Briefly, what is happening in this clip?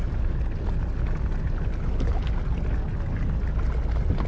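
Fishing boat's engine idling with a steady low rumble, mixed with wind and water noise.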